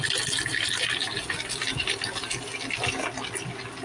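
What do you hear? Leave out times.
Canned malt beverage poured into a plastic cup, liquid splashing and filling the cup.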